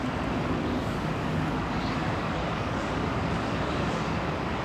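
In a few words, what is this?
traffic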